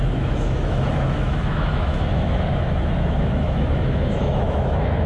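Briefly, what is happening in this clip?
Steady low rumble of a car rolling slowly, its engine and tyres heard from inside the cabin.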